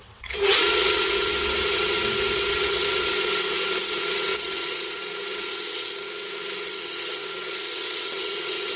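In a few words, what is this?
power tool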